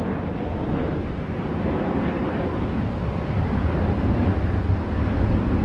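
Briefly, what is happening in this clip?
Bombardier Challenger 300 business jet climbing out after takeoff and passing overhead: a steady jet roar with a high engine whine that slides down in pitch as it goes by.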